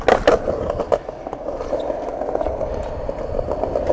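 Skateboard trick: a few sharp clacks of the board hitting the concrete in the first second, then the wheels rolling steadily over concrete.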